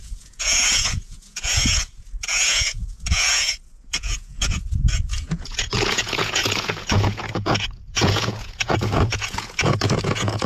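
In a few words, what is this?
scraping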